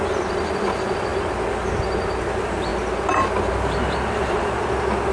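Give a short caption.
Honeybee colony humming steadily in an opened hive.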